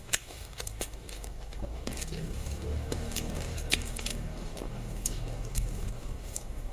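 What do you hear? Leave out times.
Close-miked chewing and sharp mouth clicks of a person eating rice mixed with moong dal and fried okra by hand. A low rumble runs underneath for much of the first two-thirds.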